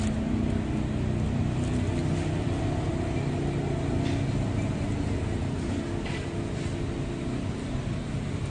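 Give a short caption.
A steady low engine-like hum, with a few brief scrapes and clicks from a screwdriver working the hose clamp on a turbo air-inlet hose.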